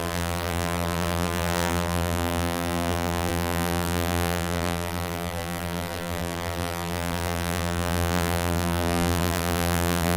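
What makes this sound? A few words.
noise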